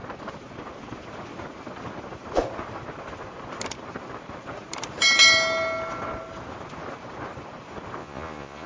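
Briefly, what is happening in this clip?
Passenger train running at speed, heard from an open coach door.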